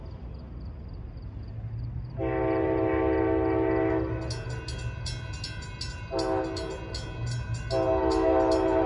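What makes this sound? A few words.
train horn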